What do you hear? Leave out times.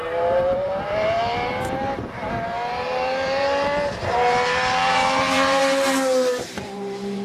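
Rally car accelerating hard up through the gears.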